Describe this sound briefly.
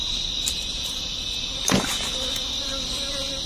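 Steady high-pitched drone of an insect chorus, a thinner band above it with faint rapid pulsing.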